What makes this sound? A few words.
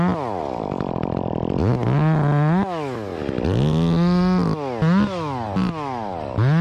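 chainsaw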